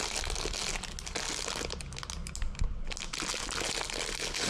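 Plastic instant-noodle packaging crinkled and torn open by hand, a crackling that dies down briefly about two seconds in, with one soft knock.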